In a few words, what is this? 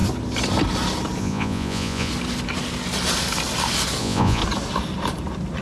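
person eating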